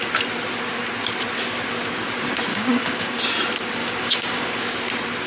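Cardstock rustling and tapping as the folded flaps of a gatefold card are opened out and pressed shut by hand, with a few sharp little clicks, two close together near the end.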